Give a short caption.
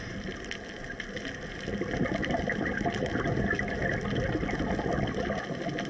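Underwater ambience heard through a camera's waterproof housing: a muffled, rushing water noise that swells and fades, with a few sharp clicks.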